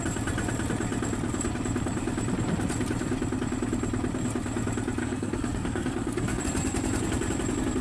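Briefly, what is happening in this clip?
Single-cylinder diesel engine of a ZT two-wheel walking tractor chugging steadily with an even, rapid pulse as the tractor drives along.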